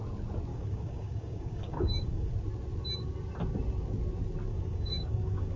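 Low steady rumble of the towboat's engine idling, with a few short high chirps over it.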